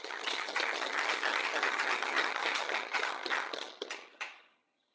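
Audience applauding, a dense patter of many hands that holds for about four seconds, then thins out to a last clap or two and stops.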